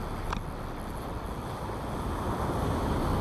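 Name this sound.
surf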